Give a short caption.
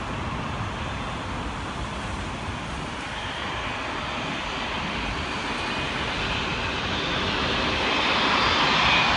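Boeing 787-9 airliner on final approach.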